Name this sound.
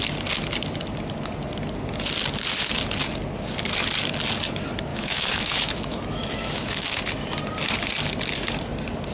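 plastic bag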